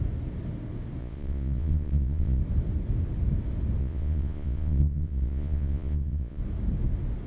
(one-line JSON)
{"title": "Dürnstein, Österreich - Leaving the Quay", "date": "2013-05-03 10:40:00", "description": "Dürnstein, the ship's about to leave the quay & resume its course on the Danube", "latitude": "48.40", "longitude": "15.52", "altitude": "194", "timezone": "Europe/Vienna"}